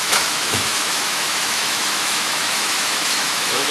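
Steady rushing hiss of running water, with a sharp click about a third of a second in and a dull knock just after.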